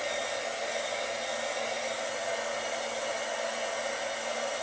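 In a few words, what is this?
hair dryer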